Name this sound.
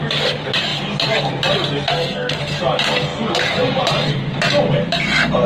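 spoon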